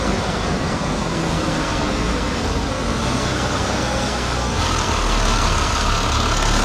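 Diesel school bus running on the road, heard from inside the cabin: a steady engine drone and road rumble, with the low engine note changing about four and a half seconds in. Near the end a loud hiss cuts in for under a second.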